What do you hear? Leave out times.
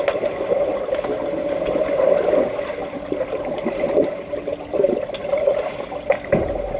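Underwater pool sound picked up by a submerged camera.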